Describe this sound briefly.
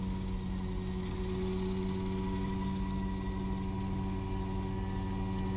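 Mosquito XET ultralight helicopter's turbine engine running steadily.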